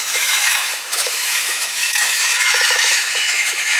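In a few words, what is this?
leaf litter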